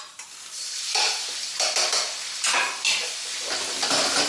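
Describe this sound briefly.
Chicken pieces sizzling in hot oil in a wok.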